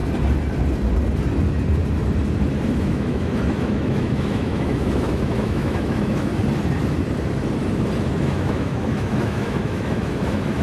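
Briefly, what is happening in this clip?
A long freight train's tank cars and covered hopper cars rolling past at low speed: a steady rumble with the repeated clack of wheels over rail joints.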